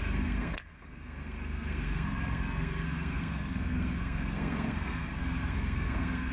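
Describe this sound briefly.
Toyota HJ61 Land Cruiser's 12H-T six-cylinder turbo diesel running steadily under load as it drives through mud, with tyre and mud noise.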